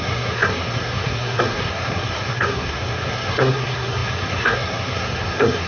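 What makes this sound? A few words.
clock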